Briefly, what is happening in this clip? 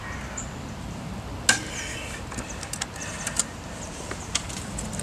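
Irregular clicks and scrapes of a small hand tool worked against the bars and slots of a jet surfboard's intake grill.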